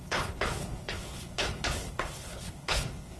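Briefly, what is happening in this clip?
Chalk writing on a blackboard.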